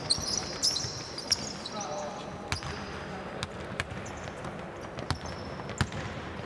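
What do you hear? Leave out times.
Basketballs bouncing repeatedly on a hardwood court, many sharp thuds, mixed with short high-pitched squeaks of sneakers on the floor. Players' voices call out now and then.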